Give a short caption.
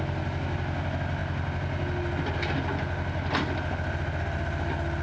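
Caterpillar E70 hydraulic excavator's diesel engine running steadily under load as it digs and loads soil into a dump truck, with a few sharp knocks as the bucket works.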